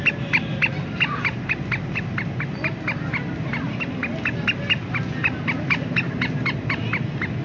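A caged all-black bird calling in a rapid, steady series of short sharp chirps, about four a second, keeping an even rhythm.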